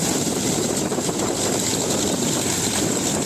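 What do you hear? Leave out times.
Satnam 650 tractor-mounted mini combine harvester running while cutting wheat: the tractor engine and harvesting machinery make a loud, steady, unbroken drone.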